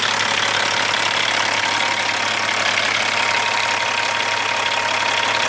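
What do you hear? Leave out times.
Caterpillar 3406 14.6-litre inline-six turbo diesel idling steadily.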